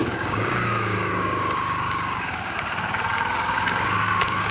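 Single-cylinder 150 cc Yamaha motorcycle engine under way, pulling as the bike picks up speed from low speed, heard from the rider's seat.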